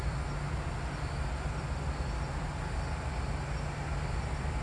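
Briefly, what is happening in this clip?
A distant Boeing 737-500's CFM56 jet engines running at low thrust while it lines up on the runway for takeoff: a steady low rumble with a faint thin whine.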